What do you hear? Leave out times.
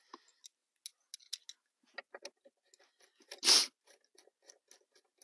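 Light clicks and taps of hand tools and metal parts while an ignition coil is being bolted onto a snowmobile.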